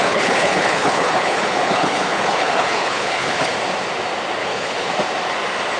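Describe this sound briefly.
A diesel train passing.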